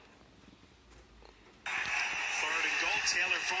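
Near quiet for almost two seconds, then an NFL game broadcast suddenly starts playing through a smartphone's small speaker: a commentator talking over a steady hiss of background noise.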